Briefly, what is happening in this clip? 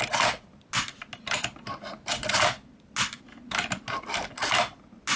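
Sharp metallic clicks and clacks from the action of a Mossberg 930 shotgun. The bolt is worked and the hammer falls on a shell whose water-soaked primer fails to fire, so there is no shot. The clicks come singly and in quick clusters throughout.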